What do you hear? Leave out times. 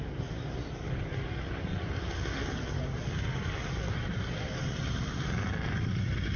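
Engines of two large 110-inch radio-controlled Muscle Bike biplanes running in flight.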